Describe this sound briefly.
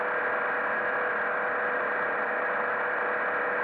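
The MerCruiser 140 hp 3.0-litre four-cylinder sterndrive engine of a 1978 Draco 20 DC runs at a steady pitch while the boat travels at speed, mixed with the rushing of the hull and wake through the water.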